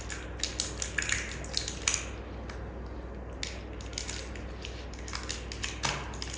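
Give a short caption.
Scattered small clicks and crackles of a monkey grooming a baby monkey, picking through its fur and knitted clothes with its fingers and mouth, over a steady low hum.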